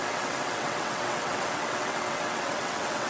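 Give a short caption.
Automated gantry spray machine working in a spray booth: a loud, steady rushing hiss of spray and moving air.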